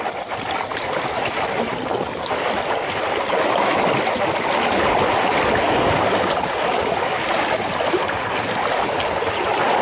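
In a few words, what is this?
river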